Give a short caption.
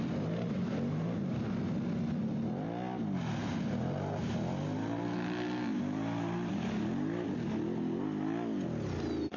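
ATV engine revving hard over and over while the quad churns through a mud pit, its pitch swinging up and down.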